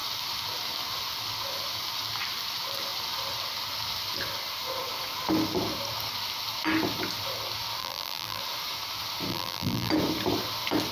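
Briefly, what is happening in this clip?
Potato-chickpea fritters sizzling steadily in shallow hot oil in a pan.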